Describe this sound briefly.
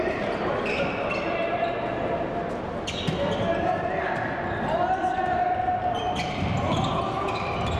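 Handball game play in an echoing sports hall: the ball bouncing and hitting the court again and again, with voices calling out over it.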